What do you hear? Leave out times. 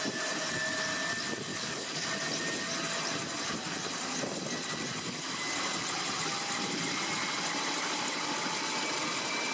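Kaman K-MAX helicopter running on the ground with its intermeshing rotors turning, its single turboshaft engine giving a steady whine over dense engine and rotor noise.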